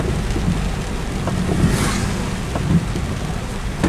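Heavy rain drumming on a car's roof and windshield, heard from inside the cabin: scattered sharp drop ticks over a steady low rumble from the moving car. A brief hissing swell comes about one and a half seconds in, and the loudest tap about three and a half seconds in.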